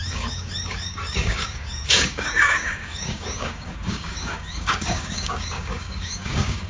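Two dogs play-fighting, making dog vocal noises, with one loud sharp burst about two seconds in.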